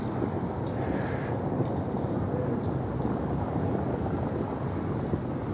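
Wind buffeting the microphone: a steady, uneven low rumble over faint street ambience.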